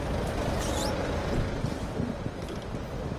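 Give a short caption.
Steady road-traffic and vehicle engine noise.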